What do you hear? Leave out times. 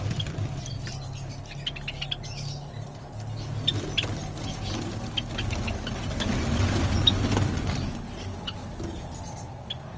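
A flock of Java sparrows chirping, with many short, high calls overlapping, and now and then a flutter of wings as birds fly about the aviary.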